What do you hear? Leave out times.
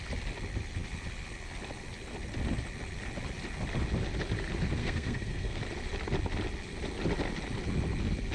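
A gravel bike riding a forest track: steady tyre noise on the dirt and gravel, with frequent small rattles and knocks from the bike over bumps and wind rumble on the microphone.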